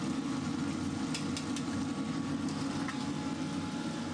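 Commercial wok stove's gas burner running with a loud, steady rush. Several sharp metal clinks from tongs and a strainer come about a second in.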